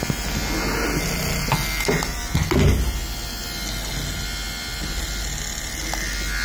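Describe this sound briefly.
Small electric motor of a battery-powered camera skater dolly whirring steadily as it drives the wheels.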